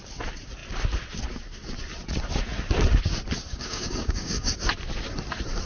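Footsteps of a person walking on a gravel dirt lane, a run of short crunching steps, with a louder low thump about two and a half seconds in.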